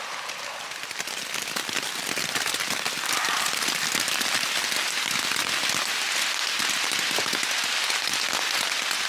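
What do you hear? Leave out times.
Rain hitting the fabric of a Lanshan Pro 1 tent, heard from inside: a steady hiss of rain with many sharp taps of single drops.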